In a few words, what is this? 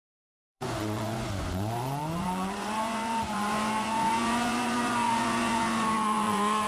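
car engine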